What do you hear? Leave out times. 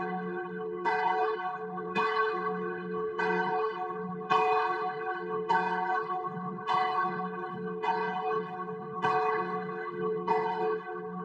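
The largest bell of a four-bell church peal swung in full 'distesa' ringing.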